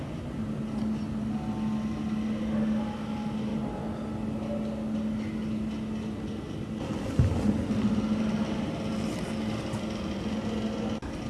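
A filament 3D printer running: a steady motor-and-fan hum with short whining tones from its stepper motors that shift in pitch as the print head moves.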